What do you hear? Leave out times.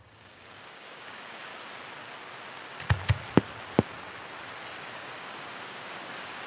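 Display fireworks going off.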